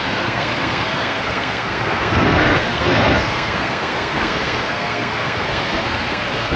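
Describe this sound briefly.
Steady rush of wind noise from a Zenith CH 650 B light aircraft in flight, with no clear engine note above it. Three louder wind buffets hit the microphone.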